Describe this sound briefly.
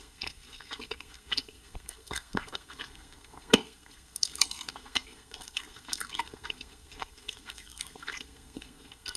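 Candy being chewed and bitten close to the microphone, with many irregular sharp clicks and crunches.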